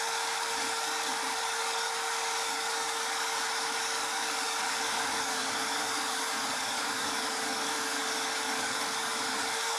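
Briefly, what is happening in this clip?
Electric drill motor running steadily at speed with an even whine and hiss.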